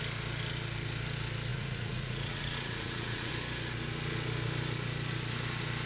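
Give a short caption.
Snow blower's small engine running steadily while clearing snow.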